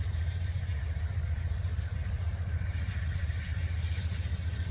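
Diesel locomotives of a Norfolk Southern freight train passing, a steady low engine rumble.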